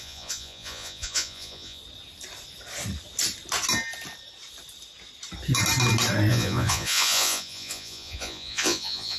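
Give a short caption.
Stainless steel plates and bowls clinking and a ladle scraping against a black iron wok as chicken curry is served out, in scattered sharp knocks and scrapes.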